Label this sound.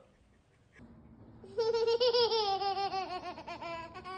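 child laughing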